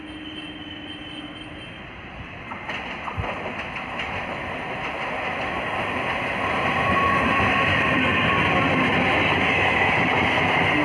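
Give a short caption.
Electric multiple-unit local train passing close.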